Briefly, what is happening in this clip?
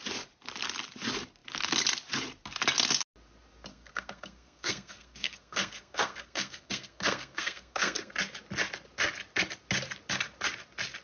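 Hands pressing, poking and kneading slime, making rapid sticky clicks and crackling pops.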